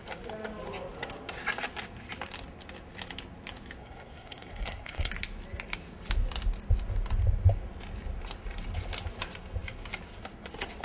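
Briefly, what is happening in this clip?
Sheet of paper being folded by hand into an origami crane: irregular crisp crinkles and sharp snaps as folds are made and pressed.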